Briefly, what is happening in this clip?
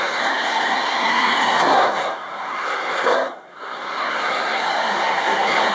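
Electric drive motor and gears of a small RC truck chassis whirring as the robot drives, stops and reverses.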